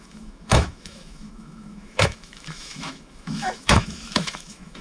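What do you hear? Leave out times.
Repeated hard blows of a tool on something solid.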